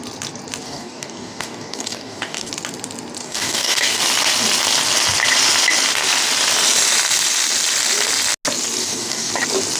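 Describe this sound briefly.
Mustard seeds spluttering with sharp pops in hot coconut oil in a frying pan.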